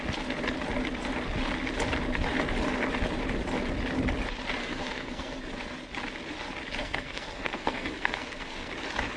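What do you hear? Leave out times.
Mountain bike riding over a dirt trail: a steady rolling noise from the tyres, with many small clicks and rattles from the bike over rough ground throughout.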